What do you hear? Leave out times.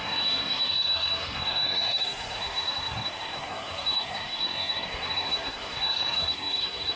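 Jet engines of an IAI Westwind business jet at takeoff power through its takeoff roll and liftoff: a steady jet rush with a thin high whine.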